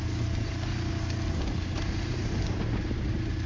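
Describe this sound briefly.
Side-by-side UTV's engine running steadily while driving a rough dirt trail, heard from inside the open cab.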